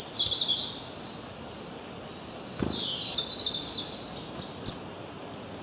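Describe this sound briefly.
Small woodland songbirds chirping and calling: many short, high chirps and quick trills in irregular bursts. A few sharp taps stand out between the calls.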